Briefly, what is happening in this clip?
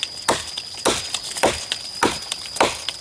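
Dry, hard wood being chopped.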